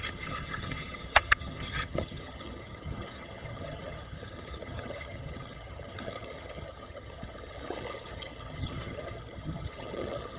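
Small lake waves lapping and splashing on a rocky, gravelly shore, with wind rumbling on the microphone. A couple of sharp clicks come a little under one and a half seconds in.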